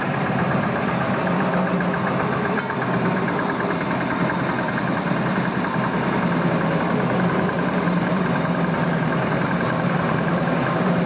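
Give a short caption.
Small engine of a walk-behind double-drum road roller running steadily as the machine rolls across a concrete floor.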